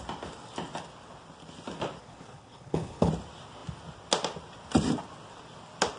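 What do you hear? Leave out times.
Irregular light taps, knocks and scrapes as a kitten pounces on and bats a toy against wicker baskets and a wooden floor.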